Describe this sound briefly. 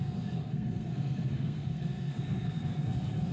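Lockheed SR-71 Blackbird taxiing, its Pratt & Whitney J58 jet engines running steadily at low power, with a faint steady whine over the low engine noise.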